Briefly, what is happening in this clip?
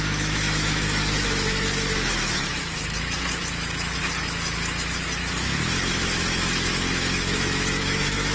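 A 1985 Kubota B6200 compact tractor's small three-cylinder diesel running steadily while it drives a CAEB mini round baler through a hay windrow, the baler's pickup and rollers working.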